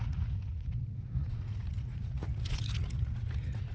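Steady low wind rumble on the microphone from a light breeze, with faint rustling and a short hiss about three seconds in.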